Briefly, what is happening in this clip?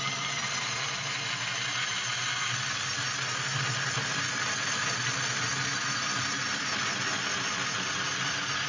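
Electric motors of a LEGO Technic car running and driving its wheels in several separate runs.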